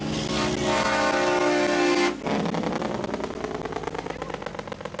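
Semi truck's air horn blowing a steady blast that cuts off about two and a half seconds in. It is followed by the truck's diesel engine pulsing rapidly and fading as it passes.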